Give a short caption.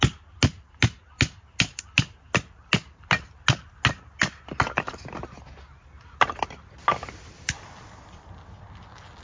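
Firewood being chopped for a campfire.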